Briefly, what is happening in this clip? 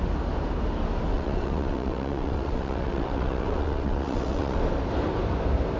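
R62A subway car: a two-note door chime.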